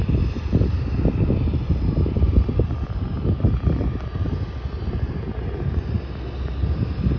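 Engine of a Harbour Air de Havilland Otter floatplane, a turbine-converted DHC-3, running steadily as it taxis on the water, heard at a distance. Gusty wind rumbles on the microphone over it.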